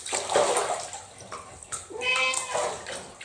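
Bath water sloshing and splashing as hands wash a British Shorthair cat in a bathtub, with the cat giving one short meow about two seconds in.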